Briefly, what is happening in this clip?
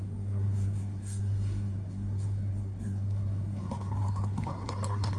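A teaspoon and ceramic cups clinking on a kitchen counter.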